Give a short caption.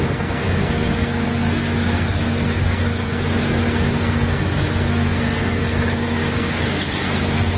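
Machinery of a PE milk-bottle recycling line running: a loud, steady drone of electric motors and turning equipment, with a constant hum under an even rushing noise.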